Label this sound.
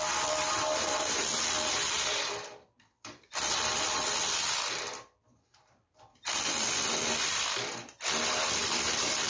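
cordless ratchet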